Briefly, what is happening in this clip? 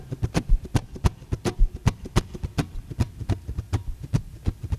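Hand-drum solo on djembe and darbuka: rapid, dense hand strikes.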